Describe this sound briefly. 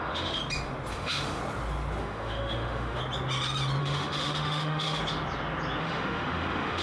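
Sparrows chirping.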